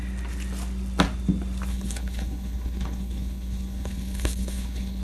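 Steady low hum of room tone, with a sharp click about half a second in and faint soft handling sounds as the skin of a snow goose is peeled off the carcass by hand.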